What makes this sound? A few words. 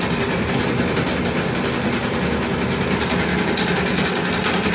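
drain snake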